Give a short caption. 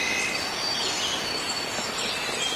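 Songbirds singing in a dawn chorus, with a wild turkey gobbling in the distance.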